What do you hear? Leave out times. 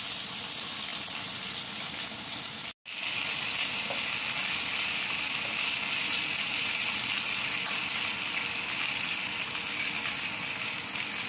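Sliced spring onion, celery, leek and garlic sizzling steadily in hot cooking oil in a frying pan as they are stirred.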